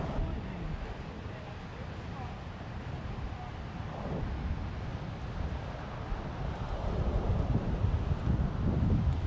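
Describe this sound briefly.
Wind buffeting the microphone over a steady rush of sea surf breaking on rocks.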